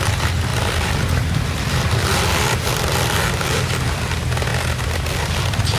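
A quarter horse filly walking under a rider on sandy ground, her soft, irregular hoof falls under a steady low rumble.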